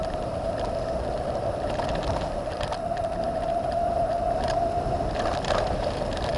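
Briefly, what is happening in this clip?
Trek Top Fuel 9.8 mountain bike rolling fast downhill.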